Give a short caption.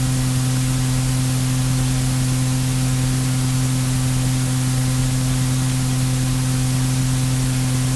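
Steady low electrical hum with a faint hiss: the noise floor of an old tape recording with no programme on it.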